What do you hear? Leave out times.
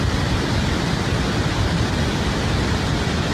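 Muddy floodwater blasting out of a dam's relief valve in a huge spray: a steady roar of rushing water that does not change.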